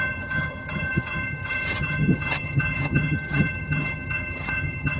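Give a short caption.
Railroad crossing warning bells ringing in a fast, steady repeating ding as the crossing gates come down, the sign of an approaching train. A low, gusty rumble runs underneath, swelling a few times.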